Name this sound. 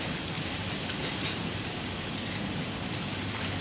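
background noise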